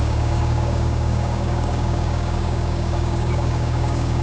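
Cessna 172's piston engine and propeller running steadily at low taxi power, heard from inside the cabin.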